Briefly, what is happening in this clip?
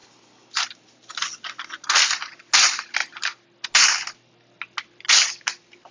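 Metal burger press knocking down onto ground-beef patties through parchment paper on a wooden cutting board: about five sharp knocks, unevenly spaced, with light paper rustling between them.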